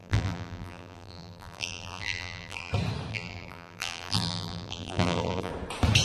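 Table tennis ball clicking sharply off the bats and bouncing on the table during a rally, roughly two hits a second after a short pause at the start.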